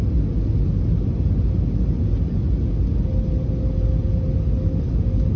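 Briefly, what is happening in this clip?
Steady cabin noise of a jet airliner on final approach: a loud low rumble of engines and rushing air.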